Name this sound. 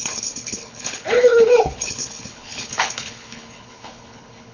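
kitten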